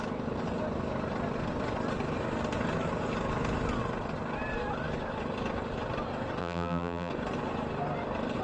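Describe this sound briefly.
Steel Eel roller coaster train climbing its chain lift hill: a steady mechanical clatter from the lift chain running under the cars, holding an even level throughout.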